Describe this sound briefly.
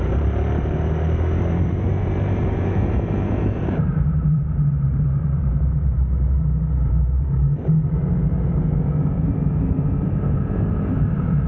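Motor scooter being ridden, its engine running steadily under a rush of wind noise on the microphone.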